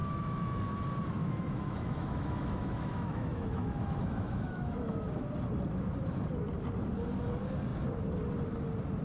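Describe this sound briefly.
John Deere 6155R tractor running steadily under load while pushing a front snow plow through snow, a heavy low rumble with a high whine on top. The whine holds steady.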